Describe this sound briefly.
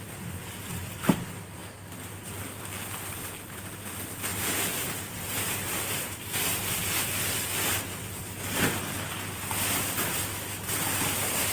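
Clear plastic wrapping rustling and crinkling as a packed item is unwrapped by hand, with a few sharp knocks of the item being handled.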